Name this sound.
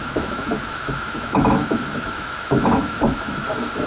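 underwater knocks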